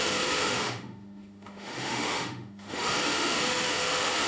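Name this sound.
sewing machine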